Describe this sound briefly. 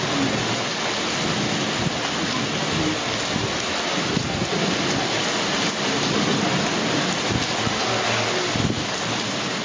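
A hailstorm with rain pelting hard tiled surfaces: a dense, steady hiss of many small impacts.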